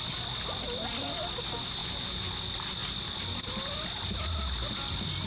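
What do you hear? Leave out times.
Chickens clucking softly now and then over a steady high-pitched insect drone.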